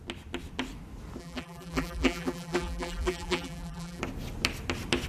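Chalk tapping and scraping on a blackboard as short dashed lines are drawn: a series of sharp ticks, about two or three a second.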